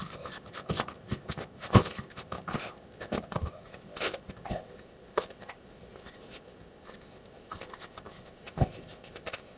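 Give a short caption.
Hands kneading a damp pellet paste in a small plastic tub: irregular scraping and crackling of fingers against the plastic, broken by a few knocks.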